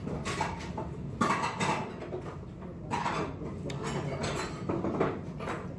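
Metal chopsticks and a metal spoon clinking and scraping against a bowl and dishes during eating, a series of irregular clinks.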